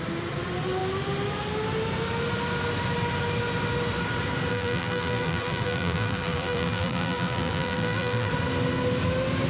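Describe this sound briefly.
Rolls-Royce Trent 1000 turbofans of an ANA Boeing 787-8 throttling up for takeoff.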